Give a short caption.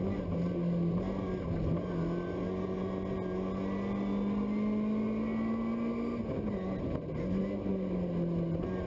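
BMW E36 rally car engine at race pace, heard from inside the stripped cabin. The engine note holds high and drops sharply several times before climbing again, as the revs fall on gear changes and lifts.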